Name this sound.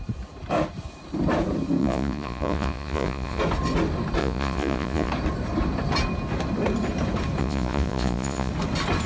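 steam locomotive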